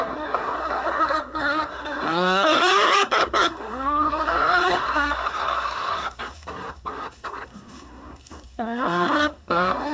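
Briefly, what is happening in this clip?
Chickens clucking and calling almost without pause.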